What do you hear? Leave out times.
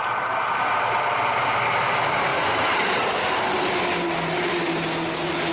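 Seibu 2000-series electric commuter train coming up to a level crossing and running past.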